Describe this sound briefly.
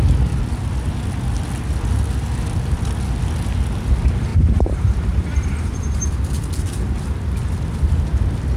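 Low, steady rumble of wind buffeting the microphone and bicycle tyres rolling on a paved path while riding.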